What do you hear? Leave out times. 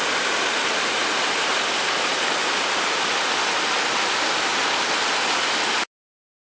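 Steady rush of water from the flooded Pecos River running high in the rain.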